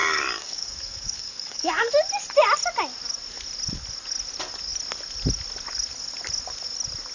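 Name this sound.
buffalo calf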